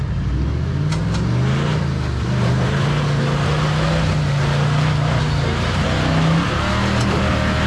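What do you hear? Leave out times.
Toyota LandCruiser 70-series ute's engine working under load as it climbs a slippery, rutted clay track.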